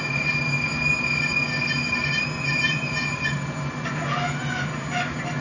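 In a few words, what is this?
furnace burner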